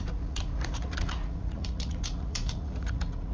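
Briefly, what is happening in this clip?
Computer keyboard typing in irregular runs of keystrokes.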